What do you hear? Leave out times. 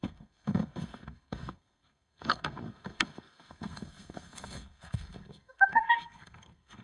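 Crunching and scraping of feet and a plastic sled on packed snow, in uneven bursts.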